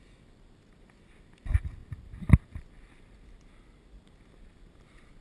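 Gear being handled against a plastic kayak hull: a quick cluster of knocks and bumps, then one sharp knock, the loudest, just after two seconds in.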